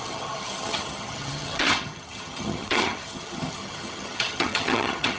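Aluminium-edged floorboard being fitted into an inflatable boat's floor, knocking against the neighbouring boards: two sharp knocks about a second apart, then a quick run of lighter clicks and taps near the end.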